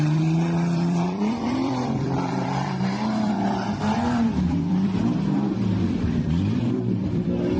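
Off-road 4x4's engine revving hard under load as it churns through deep mud, its pitch rising and falling again and again.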